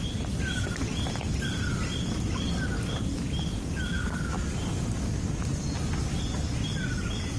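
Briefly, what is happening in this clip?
Forest ambience.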